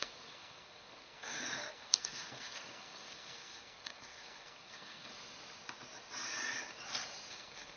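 Pencil drawn along a ruler on paper: two rasping strokes of about half a second each, one about one and a half seconds in and one about six and a half seconds in, each ruling an axis line. A few light clicks come as the ruler is shifted on the paper.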